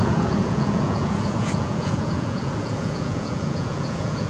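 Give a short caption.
Road traffic.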